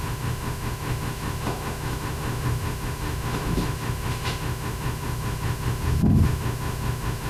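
Steady low hum with a thin steady high tone over it, and one soft thump about six seconds in.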